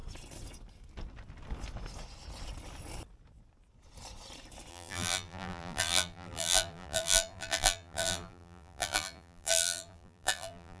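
Metal chopsticks scraping and knocking against a stainless-steel lunch tin as rice is pushed out into a bowl. Starting about halfway in, there is a quick run of roughly a dozen clinks, each with a short metallic ring, ending shortly before the end.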